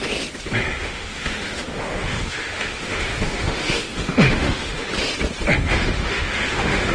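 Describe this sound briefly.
Mountain bike ridden at speed down a rough trail: tyres rumbling over the ground with constant irregular rattling and knocking from the bike.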